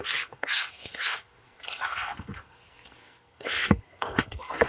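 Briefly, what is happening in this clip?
Stiff chocolate cookie dough being stirred and scraped by hand with a scoop in a plastic mixing bowl, in a series of irregular noisy strokes; the dough is so thick it is hard work to mix.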